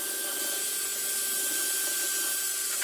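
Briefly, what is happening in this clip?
Cordless drill clamped in a vise, spinning a sanding drum against the wooden planks of a model ship hull: a steady motor whine with sanding.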